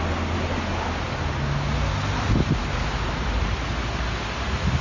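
Steady street traffic noise with a low engine rumble that fades in the first second, and two brief thumps about two and a half seconds in.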